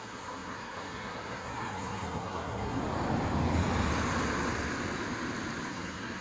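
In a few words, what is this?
car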